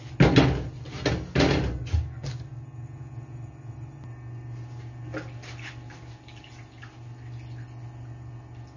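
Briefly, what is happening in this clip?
Kitchen pots and basins being handled: a single knock.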